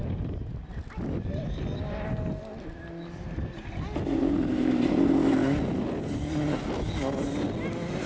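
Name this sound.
rally car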